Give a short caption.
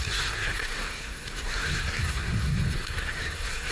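Fast river water rushing and splashing around a kayak running a rapid.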